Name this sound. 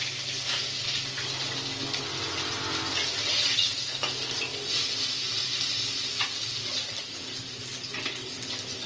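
frying fish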